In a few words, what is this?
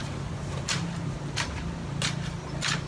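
hoe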